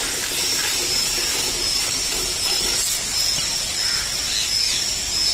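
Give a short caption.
A cow being milked by hand into a steel pail: short irregular spurts of milk hitting the pail, over a steady, rapidly pulsing high trill.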